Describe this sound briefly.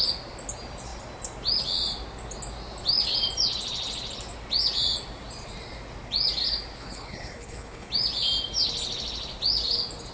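Dawn chorus.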